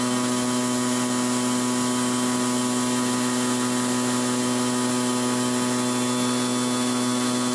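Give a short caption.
Brushed DC motor running steadily at high speed, about 7,100–7,400 rpm, on a battery bank: a steady electric whine over a hum.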